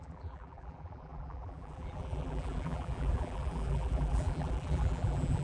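Outdoor street background noise: a low, uneven rumble that grows louder a little before halfway through, with a faint thin rising tone near the middle.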